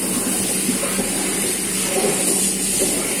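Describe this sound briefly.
Kitchen tap running steadily into a stainless-steel sink, with water splashing as a piece of raw chicken is rinsed under the stream.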